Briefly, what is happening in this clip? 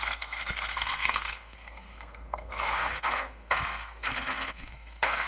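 Metal coins clinking and pouring in a run of separate bursts.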